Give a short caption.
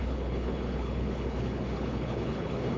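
Steady cabin drone of an ATR 72-200 in flight, its Pratt & Whitney PW124B turboprop engines and propellers running with a deep low hum under a hiss of airflow.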